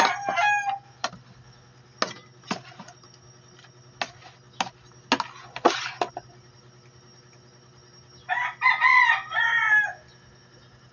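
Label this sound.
rooster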